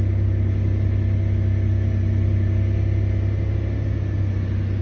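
Car engine idling steadily, a low even hum, left running to charge the car's battery.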